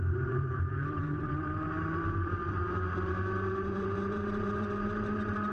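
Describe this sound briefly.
Racing kart engine heard from onboard during a wet-track lap, its pitch rising along the straights and dropping for the corners.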